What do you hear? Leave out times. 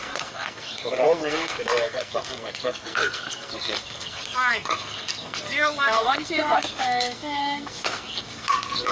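Paddles striking a plastic pickleball, sharp pops in quick runs during rallies, with the ball bouncing on the hard court between hits.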